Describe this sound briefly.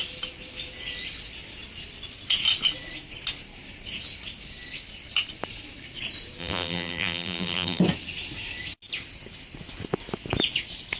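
Occasional sharp clicks and knocks of metal outboard-engine parts being handled as a piston is fitted to its connecting rod, with small birds chirping faintly throughout.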